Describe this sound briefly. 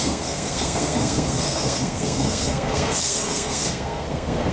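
Southern Class 455 electric multiple unit running at speed, heard from inside the passenger saloon.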